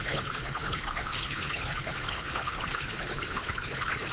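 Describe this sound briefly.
Running water of a shallow forest stream, first loud and even.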